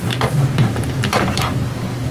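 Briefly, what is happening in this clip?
Sharp plastic clicks and handling noises from a ski goggle's interchangeable outrigger hinge being fitted onto the goggle frame.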